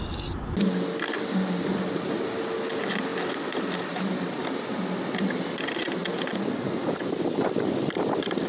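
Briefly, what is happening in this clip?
Scattered light metallic clinks and scrapes of a light bar's steel mounting brackets and hardware being handled and fitted.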